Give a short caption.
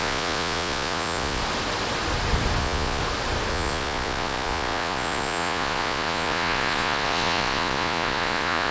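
Steady rushing wind outdoors.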